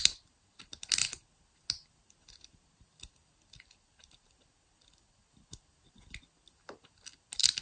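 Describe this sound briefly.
Wire lock pick scratching and clicking against the levers inside a small Squire 220 lever padlock while it is held under light tension and picked.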